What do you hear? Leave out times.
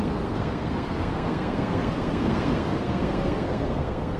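Ocean surf breaking on a beach.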